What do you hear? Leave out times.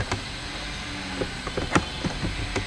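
Typing on a computer keyboard: irregular runs of quick key clicks.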